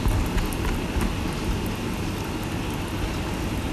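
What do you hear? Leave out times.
Silicone whisk stirring thick, risen yeast batter in a glass bowl: faint wet squishing.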